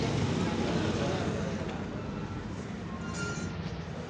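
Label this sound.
engine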